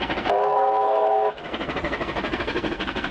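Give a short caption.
NSWGR C38 class 4-6-2 steam locomotive 3801 approaching under steam with a train of carriages, its exhaust and running noise growing steadily louder.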